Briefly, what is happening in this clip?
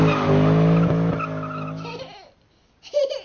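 Ford Mustang engine held at high revs during a burnout.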